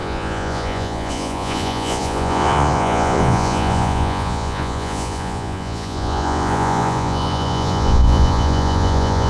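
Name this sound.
SUV engine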